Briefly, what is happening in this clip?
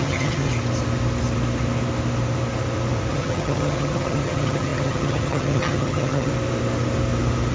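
Brastemp Vantage top-load washing machine on its spin cycle, the drum spinning fast.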